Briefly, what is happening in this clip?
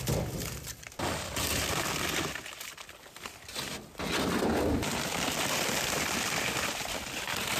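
Dry branches, twigs and pine needles crunching and crackling as they are pulled about, with knocks and scrapes from rusty metal sheets being moved aside.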